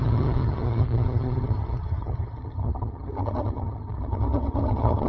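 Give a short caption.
Rocket in powered ascent heard from its own airframe.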